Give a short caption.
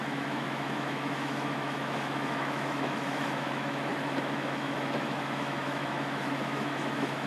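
Sound inside a KiHa 47 diesel railcar, its original DMF15HSA six-cylinder diesel engine running steadily under the running noise of the car, with a faint whine that drifts slowly in pitch.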